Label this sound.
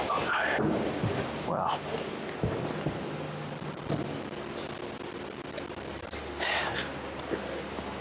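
golf swing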